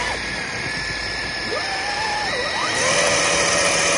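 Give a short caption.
Electric motors and geared drivetrains of RC off-road crawlers whining as they drive through deep snow.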